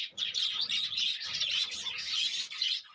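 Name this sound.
budgerigar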